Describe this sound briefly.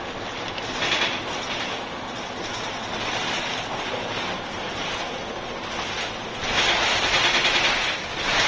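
The four-cylinder Detroit Diesel Series 50 engine of a 1996 Nova Bus RTS-06 transit bus running steadily.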